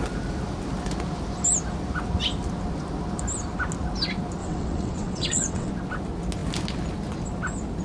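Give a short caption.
Small songbirds at a feeder giving short, high, scattered chirps and sharp ticks at irregular intervals.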